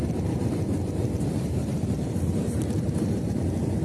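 Steady low rumble of a jet airliner's turbofan engines and rushing air, heard from inside the cabin on final approach to land.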